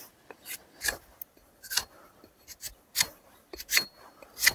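Hatchet blade striking a thin wooden stick to sharpen its end: a run of sharp, irregular chopping cracks, about two a second.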